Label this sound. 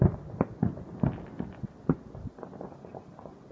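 fireworks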